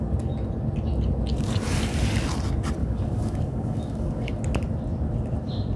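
Cats chewing and crunching dry kibble, with scattered sharp crunches and a denser patch of crunching about one to two seconds in, over steady low background noise.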